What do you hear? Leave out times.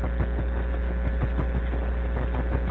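Steady low electrical hum with faint hiss and scattered faint ticks.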